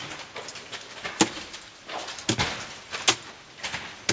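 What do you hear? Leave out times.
Ice climbing tools and crampon points striking and scraping on rock and ice during a mixed climb.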